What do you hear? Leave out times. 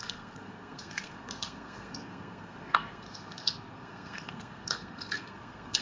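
Hands squishing and kneading raw chicken drumsticks in a wet marinade in a stainless-steel bowl.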